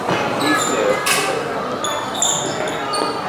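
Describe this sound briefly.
Low murmur of voices in a large hall, with a few scattered clicks and knocks.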